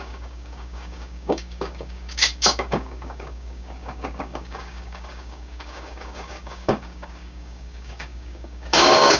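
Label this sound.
power drill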